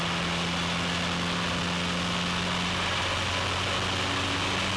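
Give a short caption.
Ford Focus ST (Mk3) engine running through a Milltek aftermarket exhaust.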